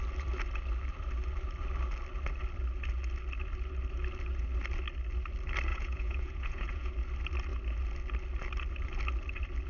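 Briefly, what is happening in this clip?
Wind buffeting the microphone of a camera mounted on a bike moving fast down a gravel track. It is a loud, steady, heavy rumble, with scattered clicks and rattles from the tyres running over loose stones.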